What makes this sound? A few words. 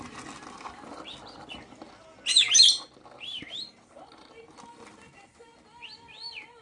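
lovebird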